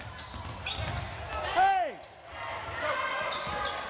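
Basketball dribbling on a hardwood gym floor, with spectators' voices echoing in the gym. About halfway through comes a loud, short squeal that rises and falls in pitch.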